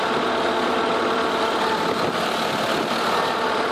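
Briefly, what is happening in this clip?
Turbocharged LTZ T-40 tractor's air-cooled four-cylinder diesel running steadily under load while it drives a rear-mounted rotary tiller through garden soil.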